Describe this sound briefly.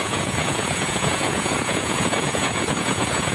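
Band sawmill blade running and cutting lengthwise through a red meranti log, a loud, steady mechanical noise.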